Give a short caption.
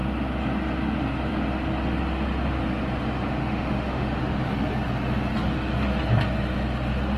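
Mini excavator's diesel engine running steadily during demolition work.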